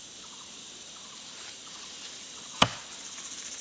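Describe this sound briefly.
An axe chopping into wood.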